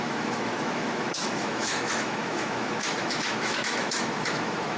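Short, sharp clicks and light taps of hands and tools working steel parts on a steel welding table: a single louder click about one and a half seconds in, then a quick cluster of ticks between about three and four and a half seconds in, over a steady low hiss.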